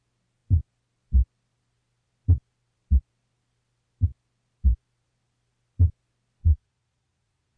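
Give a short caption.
Cardiac auscultation recording at the heart's apex.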